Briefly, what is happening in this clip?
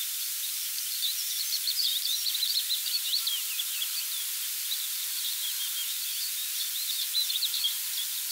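Songbirds singing in quick, twittering phrases that come in repeated bouts over a steady hiss.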